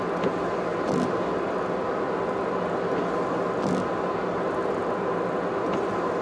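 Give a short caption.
Car driving at expressway speed, heard from inside.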